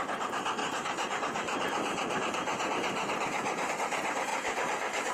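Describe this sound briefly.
Canadian National 2-6-0 steam locomotive No. 89 working hard past with a train, a fast, even beat of exhaust chuffs over steady steam hiss.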